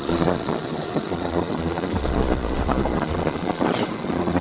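Motorcycle engine running while the bike rides along a road, with wind gusting on the microphone.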